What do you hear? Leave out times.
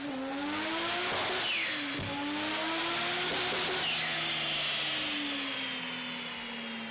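1JZ inline-six engine in a 350Z on a dyno pull. It starts at idle.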